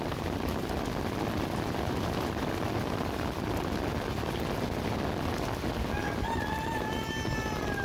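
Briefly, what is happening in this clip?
Steady rain falling on concrete paving and potted plants.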